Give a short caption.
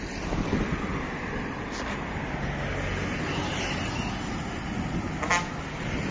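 Traffic passing on a highway.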